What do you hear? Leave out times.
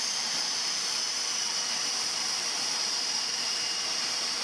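Aircraft turbine engine whine over a steady rushing hiss.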